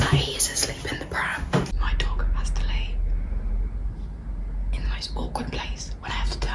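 A woman whispering, with a low rumble of handling noise on a phone's microphone through the middle as it is moved about.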